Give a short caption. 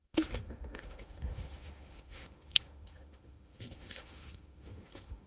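Paddle strokes from a Delta 18 sea kayak: water splashing, sloshing and trickling off the blade and hull, with scattered knocks and clicks.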